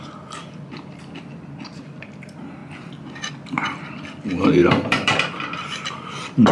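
Fairly quiet at first, then short vocal sounds from a man a little past halfway, the loudest just before the end, and a few clinks of cutlery against a dish near the end.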